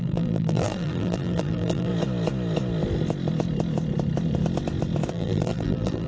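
Paramotor engine and propeller running steadily, with frequent sharp ticks throughout and a brief swell in pitch about half a second in.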